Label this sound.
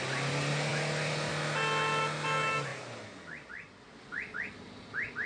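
car exhaust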